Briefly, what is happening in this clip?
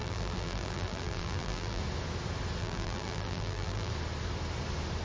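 Cabin noise of a single-engine propeller light aircraft in cruise: the engine and propeller drone as a steady low hum under an even rush of wind.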